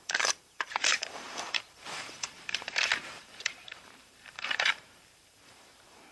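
A handful of sharp clicks and short rustles of gear being handled at a gun belt as a pistol is holstered, stopping about four and a half seconds in.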